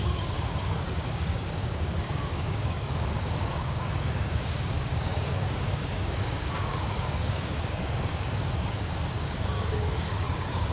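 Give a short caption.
Insects trilling steadily on one high, unbroken, faintly pulsing note, over a steady low rumble of background noise.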